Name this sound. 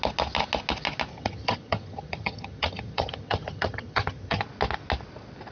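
plastic toys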